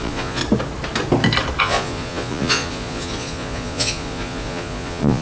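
Chopsticks clicking and tapping against ceramic bowls and plates as food is picked up and served, in scattered irregular clicks, with a duller knock near the end.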